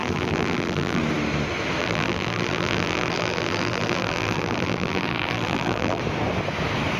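Motorcycle engine running under way, with heavy wind noise on the microphone from the pillion seat and road traffic around.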